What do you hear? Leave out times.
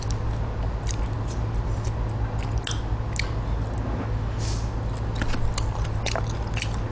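Close-miked chewing and biting of spicy stir-fried pork intestines, with scattered short clicks of chopsticks picking food from the takeout container. A steady low hum sits underneath.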